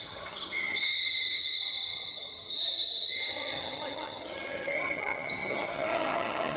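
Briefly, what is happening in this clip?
Basketball game in an echoing sports hall: the ball bouncing on the court, with players' voices and shouts throughout.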